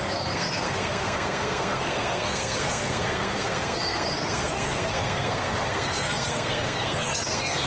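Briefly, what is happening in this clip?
Steady outdoor background noise with small birds chirping now and then, including a few quick high twittering calls that slide downward.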